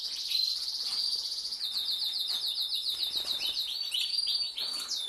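Canaries singing: fast rolling trills of rapidly repeated high notes, one phrase running into the next, with a brief rustle near the end.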